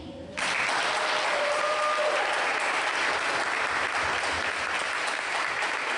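Audience applauding, the clapping breaking out suddenly just under half a second in and continuing steadily.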